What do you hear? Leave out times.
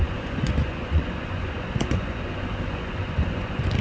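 Computer keyboard typing in a few short bursts of keystrokes with pauses between.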